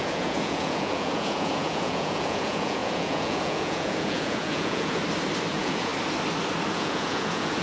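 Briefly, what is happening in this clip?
Very heavy rain falling on corrugated roofs, with runoff pouring off the roof edges: a steady, even hiss that holds at one level throughout.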